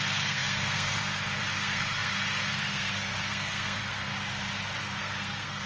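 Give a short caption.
Tractor engine running steadily under load while its mower cuts grass, slowly fading as the tractor moves away.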